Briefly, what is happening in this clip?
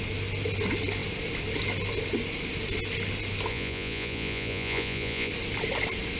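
Water sloshing and small splashes at the river's edge as a hooked mullet is played and brought to a landing net.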